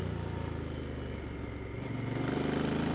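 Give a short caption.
Honda Africa Twin's parallel-twin engine under way, heard close from an engine microphone; its note drops and climbs again several times as the throttle is eased and reopened.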